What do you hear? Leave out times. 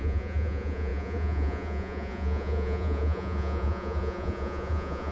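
Heavy engine of site machinery running steadily with a deep hum.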